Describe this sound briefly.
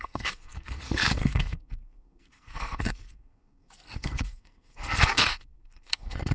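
A wooden log scraping and grinding against a boulder.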